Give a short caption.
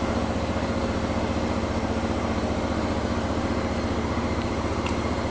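A steady low machine hum with a constant faint tone in it, unchanging throughout.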